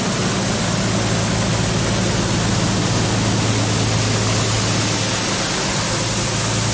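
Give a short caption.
Allis-Chalmers Gleaner A combine running with its Perkins P6 diesel engine driving the unloading auger, grain pouring out with a steady rushing hiss over the engine's hum.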